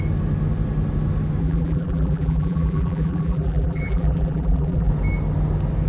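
Cabin sound of a diesel route bus under way: the engine and drivetrain run with a steady low drone. Three short high beeps are spread across the middle, and a couple of clicks come near the end.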